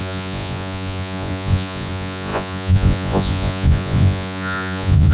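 A bird's short, arched chirp repeats a few times over irregular low thuds and rustling, with the thuds thickest about halfway through and near the end.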